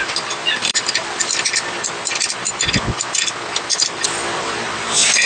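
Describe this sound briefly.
Steel wire rope being handled and fastened at a metal winch drum: quick light clicking and clinking.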